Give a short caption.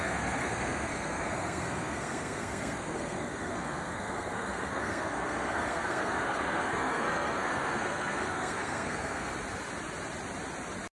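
Ocean surf breaking on a beach below, a steady rushing noise that swells and eases slowly.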